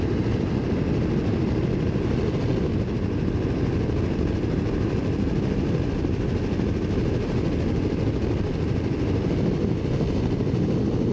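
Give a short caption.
Helicopter in level flight: rotor and engine make a loud, steady drone, heard from a camera mounted outside on the skid.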